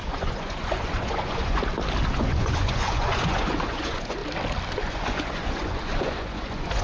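Wind buffeting the microphone as a steady low rumble, with scattered light clicks and knocks at uneven intervals.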